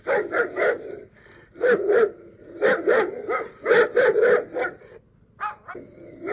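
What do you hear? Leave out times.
A dog barking over and over, in runs of quick barks separated by short pauses.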